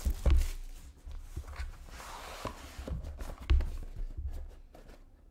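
Plastic wrap on a trading-card box being pulled off and handled, a faint rustle, with two sharp knocks, one under half a second in and one about three and a half seconds in.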